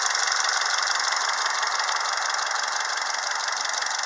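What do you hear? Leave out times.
Hyundai Solaris 1.4-litre G4FA 16-valve four-cylinder engine idling steadily, heard up close in the open engine bay.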